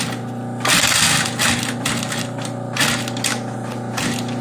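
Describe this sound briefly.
Industrial post-bed sewing machine stitching a suede sneaker upper in short runs, its needle ticking rapidly over the steady hum of the motor.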